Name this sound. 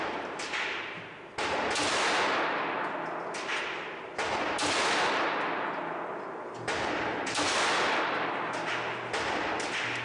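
pistol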